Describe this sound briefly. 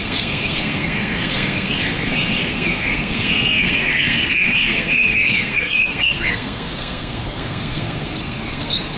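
Outdoor ambience of small birds singing and chirping.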